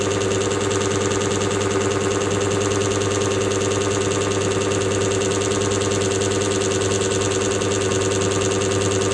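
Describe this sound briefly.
Steady mechanical hum with a fast, even buzz.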